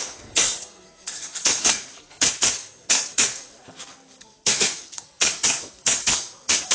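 Airsoft pistol firing a string of sharp shots during an IPSC Action Air stage, mostly as quick double taps about a quarter second apart, with short gaps between strings.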